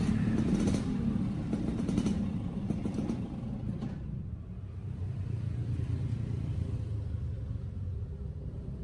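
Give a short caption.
Street traffic, mostly motorbike engines, running as a steady low rumble.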